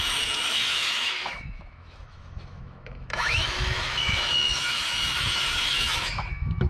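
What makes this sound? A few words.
circular saw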